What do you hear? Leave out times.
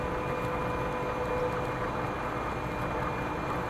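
Grimme CS 150 Combi Star clod and stone separator working through the soil, heard up close at its front end.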